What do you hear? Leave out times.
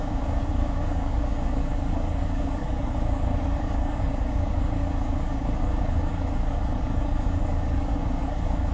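Steady engine and rotor drone of a helicopter flying over the eruption, with a strong low rumble.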